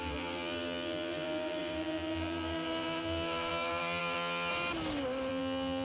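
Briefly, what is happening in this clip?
A 1970 Chevron B17's 1000cc Formula 3 "screamer" engine, heard from the cockpit at racing speed.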